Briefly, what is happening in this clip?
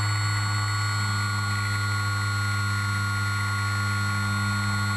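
Motors and propellers of the Ugly Eye RC aircraft, recorded from its onboard camera: a loud, steady whine made of several held pitches over a constant low hum, with a rush of air noise.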